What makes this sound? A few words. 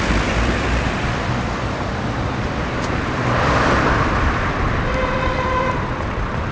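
traffic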